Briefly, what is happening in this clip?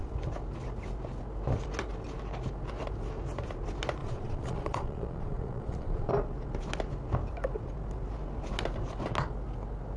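A spoon stirring flour and water into pizza dough in a plastic tub.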